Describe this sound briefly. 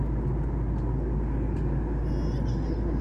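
Airliner cabin noise in flight: a steady, deep rumble and rush from the engines and the air streaming past, heard inside the cabin and holding the same level throughout.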